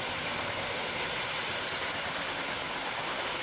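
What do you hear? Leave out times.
Long freight train of hopper wagons passing on the rails.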